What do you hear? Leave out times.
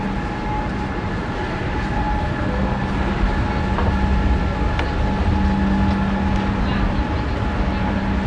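Escalator machinery running with a steady rumbling hum while it is ridden down, amid shopping-mall crowd chatter.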